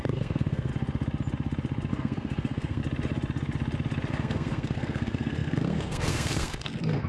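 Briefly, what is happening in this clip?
Dirt bike engines.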